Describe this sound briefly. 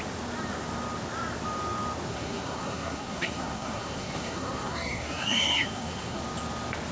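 Osprey calling.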